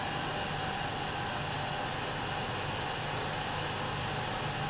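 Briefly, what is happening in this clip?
8mm cine projector running: a steady whirring noise with a constant low hum.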